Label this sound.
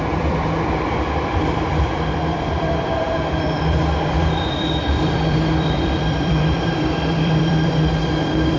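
train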